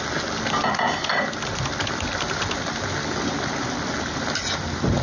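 Chicken and mixed vegetables sizzling in a hot wok, a steady frying hiss, with a few brief clicks about half a second in and near the end.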